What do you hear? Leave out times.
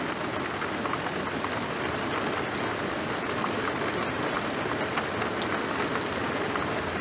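Rain falling steadily on a wet tarmac road and grass, with scattered sharp ticks of single drops.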